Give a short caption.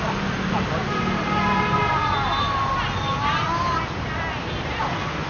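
City road traffic: a steady low rumble of cars, buses and motorbikes crawling in congestion.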